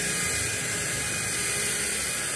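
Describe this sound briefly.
Electric rotary polisher running steadily with a foam pad, buffing car body paint: a steady motor whine over a hiss, wavering slightly in pitch a few times.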